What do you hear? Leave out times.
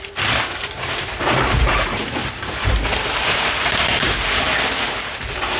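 Plastic sheeting, black plastic bags and clear wrap, crinkling and rustling as it is pulled off a wooden shipping crate, with several louder crackles along the way.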